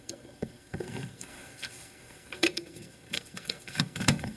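Several light knocks and taps of a plastic reagent bottle and glassware being handled on a lab bench, the loudest near the end.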